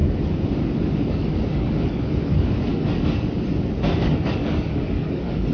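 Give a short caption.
R142 subway car running through the tunnel, heard from inside the car: a steady, loud low rumble of wheels and running gear on the rails.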